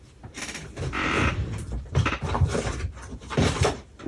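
Craft supplies being rummaged through in a search for foam tape: a rustle in the first half, then several short knocks as items are moved about in the second half.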